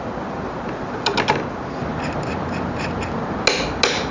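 Small steel parts of an old Atlas lathe's cross-slide handwheel and feed screw clicking and clinking as they are handled and taken apart by hand: a few light clicks about a second in, then three sharp, ringing metallic clicks in quick succession near the end.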